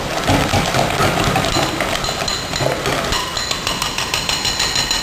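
A wire balloon whisk beating a thick cream of egg yolks and grated pecorino in a glass bowl. Its wires click against the glass in a rapid, steady rhythm of several strokes a second.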